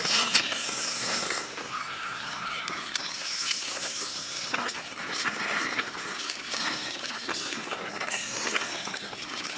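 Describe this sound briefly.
Small sea waves lapping and splashing against a camera held at the water surface, with many small splashes.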